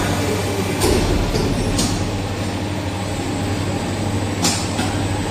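Automatic bean-flour cake-making machine running, with its conveyor belt and brush roller making a steady low mechanical hum. A few sharp clacks sound at uneven intervals.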